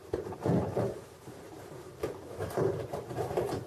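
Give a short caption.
Small knife blade slitting and scraping packing tape on a cardboard shipping box.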